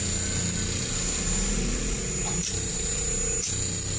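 Air-conditioner fan motor running on the bench with a steady low hum. Three sharp clicks cut in: one at the start, then two more about a second apart near the end.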